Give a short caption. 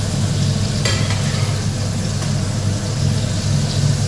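Langostinos sizzling in hot oil in a frying pan as a wooden spatula scrapes them out, with an occasional tap of the spatula on the pan, over a steady low hum.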